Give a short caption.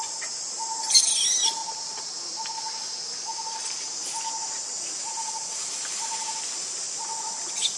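A steady high insect chorus of crickets or cicadas.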